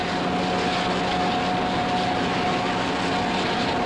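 High-pressure water hose spraying oil-bound road dirt off a bus body: a steady hiss of the jet with a steady hum underneath.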